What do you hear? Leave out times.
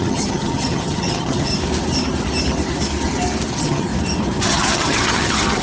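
Model 1000 twin-shaft shredder running.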